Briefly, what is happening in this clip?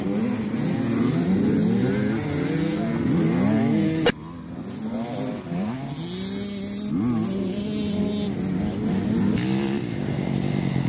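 Dirt-bike engines revving up and down as the bikes ride.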